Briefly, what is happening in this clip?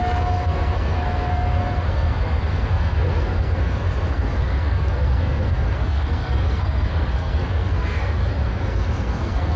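Outdoor ambience: a steady low rumble.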